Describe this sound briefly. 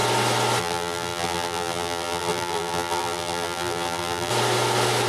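Gear-head metal lathe switched on and running at a steady spindle speed, with a loud, even motor-and-gearbox hum and whine. It starts abruptly just after the opening and keeps an unchanging pitch.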